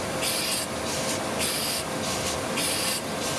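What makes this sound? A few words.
paper machine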